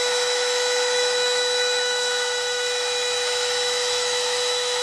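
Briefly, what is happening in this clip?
A Bosch trim router routing the saddle slot in an acoustic guitar's bridge.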